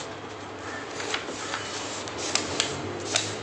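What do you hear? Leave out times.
A sheet of paper being folded by hand, rustling as it is handled.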